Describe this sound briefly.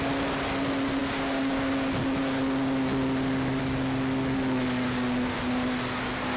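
Onboard sound of an RC plane's E-flite Power 160 electric motor and propeller in flight: a steady hum under heavy wind rush over the camera.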